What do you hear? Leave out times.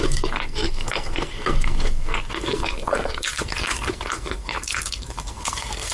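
A person chewing food close to the microphone, with many short, crisp crunches throughout.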